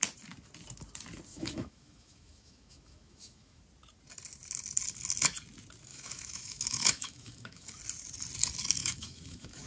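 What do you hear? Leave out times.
Knife cutting through a bar of dry soap.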